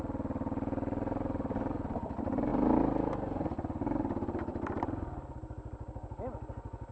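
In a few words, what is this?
motorcycle engine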